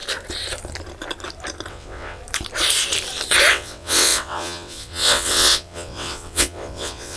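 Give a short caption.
Close-miked eating sounds: biting into and tearing meat off a curried chicken drumstick, and chewing, in irregular bursts.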